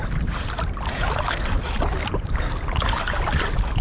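Shallow seawater sloshing and splashing in irregular small bursts, with wind rumbling on the microphone.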